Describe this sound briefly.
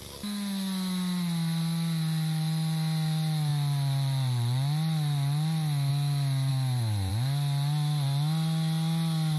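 Two-stroke chainsaw running at high revs and cutting through a log round, its pitch dipping and recovering several times as the chain bites into the wood and is eased off.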